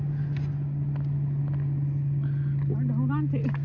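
Steady low electric hum of a boat's trolling motor running, with a few faint handling clicks and a brief voice about three seconds in.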